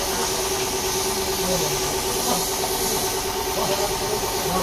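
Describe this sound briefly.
Compressed air hissing steadily from a gravity-feed spray gun as paint is sprayed onto a car fender, over a steady machine hum.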